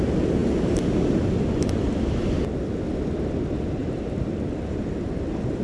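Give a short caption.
Steady sea surf washing on a rocky shore, mixed with wind rumbling on the microphone.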